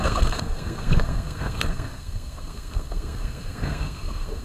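Water lapping against the hull of a drifting jet ski with a low rumble underneath, and a few sharp clicks and knocks from handling the fishing rod and a freshly landed fish, the sharpest about two seconds in.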